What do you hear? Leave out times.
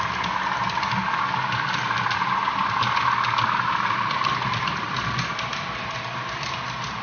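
OO gauge model trains running.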